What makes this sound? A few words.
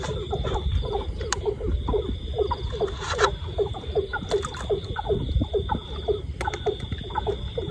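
frogs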